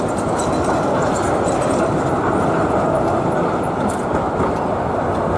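Electric Z-class tram running on street track through a road junction, over a steady hum of city traffic, with a short knock about four and a half seconds in.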